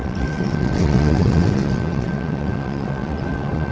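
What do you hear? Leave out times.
Freight train's intermodal well cars rolling past.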